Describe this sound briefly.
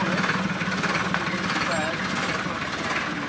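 Engines of vintage fire engines and a double-decker bus running as they drive slowly past, with people chattering around them.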